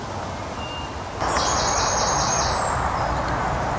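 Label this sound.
birdsong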